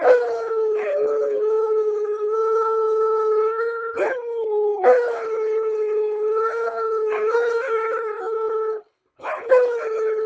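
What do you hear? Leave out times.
An Alaskan malamute and a Siberian husky howling together in long held howls near one steady pitch, with small slides up and down.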